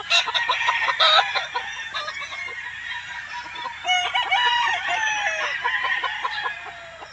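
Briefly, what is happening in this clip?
Many gamefowl roosters crowing, their calls overlapping one after another in a continuous chorus.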